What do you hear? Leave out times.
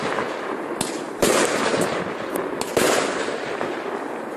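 Thunderking salute fireworks battery firing its shots in sequence.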